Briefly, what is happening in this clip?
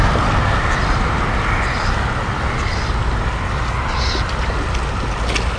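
Steady road traffic noise of passing cars.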